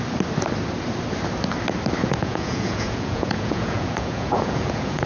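Irregular sharp ticks and clicks from the phone's protective case knocking against the handheld phone, bunched more thickly in the second half.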